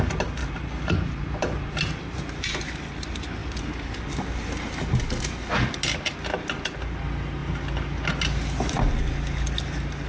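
Metal hand tools clinking as a ratchet, extension and socket are fitted and worked on a fitting: scattered sharp clicks, a quick run of clicks about five and a half seconds in, and a louder knock near the end.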